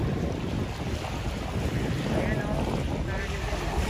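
Wind buffeting the microphone in a steady low rumble, over small waves lapping on open water.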